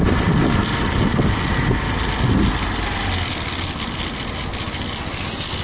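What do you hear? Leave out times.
Motor scooter riding in city traffic: engine noise and wind rushing on the microphone.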